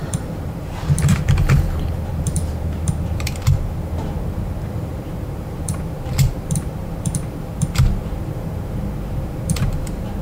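Scattered, irregular clicks of a computer mouse and keyboard, about a dozen sharp clicks with pauses of a second or more between them.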